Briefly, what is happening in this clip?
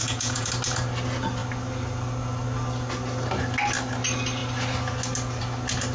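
Front-panel switches of a Technics SA-5470 stereo receiver clicking in quick clusters as they are worked back and forth; the switches are dirty. A faint steady hum runs underneath.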